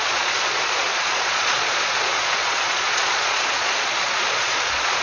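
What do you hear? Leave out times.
Small waterfall pouring, a steady even rush of falling water.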